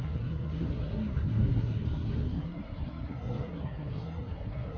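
A motor vehicle passing: a low engine hum and rumble that swells about one and a half seconds in, then fades.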